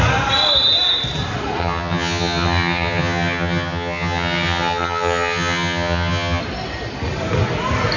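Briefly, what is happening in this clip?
A basketball being dribbled and bouncing on a hardwood gym court during play, with players' footfalls and scattered voices echoing in a large hall.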